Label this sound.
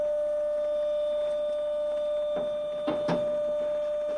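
trash compactor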